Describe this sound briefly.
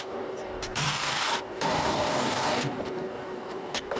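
Power drill in a drill guide boring holes into a wooden workbench top.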